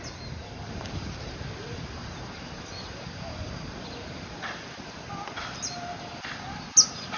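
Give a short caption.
Birds chirping.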